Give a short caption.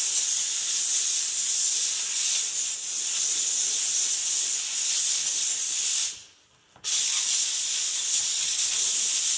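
Kärcher SC4 steam cleaner jetting steam through its narrow nozzle in a loud, steady hiss.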